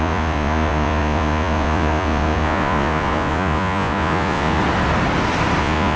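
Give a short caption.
Cars and SUVs moving slowly along a wet street, a steady mix of engine and tyre noise.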